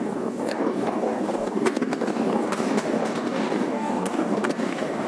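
Fireworks display going off continuously: a dense, steady din of bursts with many sharp crackles and pops scattered through it.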